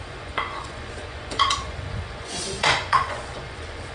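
Cookware clinking as a non-stick pan and spatula knock against a steel plate while the cooked barfi mixture is scraped out onto it: four short clinks, the loudest nearly three seconds in.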